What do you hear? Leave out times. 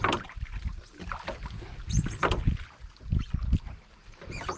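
Wooden oar of a rowing boat dipping and pulling through the water.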